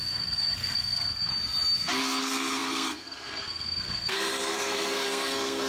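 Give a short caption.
Union Pacific No. 844 steam locomotive rolling past with a high, steady squeal from the train as it slows.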